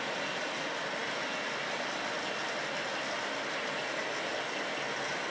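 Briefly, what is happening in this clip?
Automatic A4 paper roll-to-sheet cutting machine running: a loud, steady, dense mechanical noise from its cutting and feeding section.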